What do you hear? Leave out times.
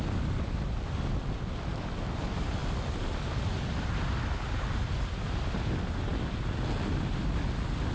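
Steady wind rushing over the microphone of a roof-mounted action camera on a moving car: a deep, even rush with no breaks.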